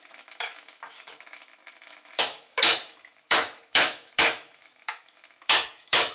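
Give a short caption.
Back of a chef's knife striking cooked lobster claws on a wooden chopping board, cracking the shells open: about a dozen sharp knocks at irregular intervals.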